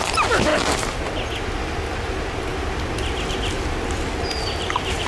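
Eurasian wolf whining: a short, high, gliding whimper in the first second, then only a faint background with a few soft ticks.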